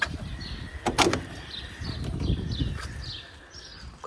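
An aluminium-framed glass door being opened: two sharp clicks of the lever handle and latch about a second apart, with faint birds chirping in the background.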